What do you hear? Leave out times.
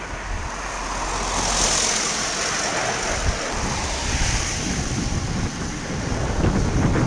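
Formation of Alpha Jet trainers roaring by overhead.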